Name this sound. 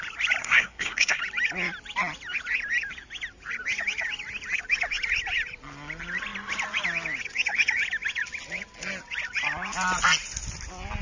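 goose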